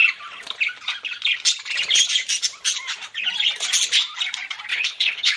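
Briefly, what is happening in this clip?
A flock of budgerigars chattering and warbling without pause, thick with short chirps, clicks and sharp squawks.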